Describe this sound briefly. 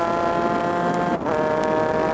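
Superkart's 250 cc two-stroke engine racing flat out, heard from on board.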